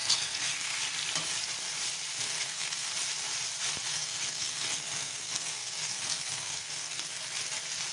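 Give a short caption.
Chicken strips and sliced onion sizzling steadily in oil in a wok, stirred and scraped with a metal spatula, with a few sharp clicks of the spatula against the pan.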